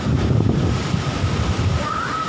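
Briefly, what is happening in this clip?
Heavy rain pouring in a strong windstorm.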